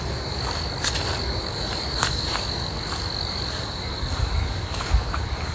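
Crickets trilling steadily on one high note, fading out about four seconds in, over a low rumble, with a single thump near the end.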